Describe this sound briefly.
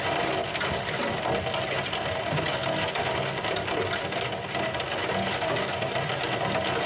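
Steady rain pattering, with a fine, rapid ticking of drops hitting a window and nearby surfaces.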